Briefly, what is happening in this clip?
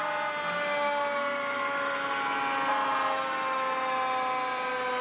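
Several emergency vehicle sirens sounding at once, the main tone slowly falling in pitch as it winds down.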